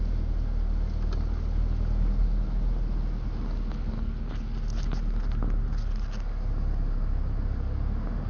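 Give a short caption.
Car driving, heard from inside the cabin: a steady low rumble of engine and road noise with a few scattered clicks and rattles.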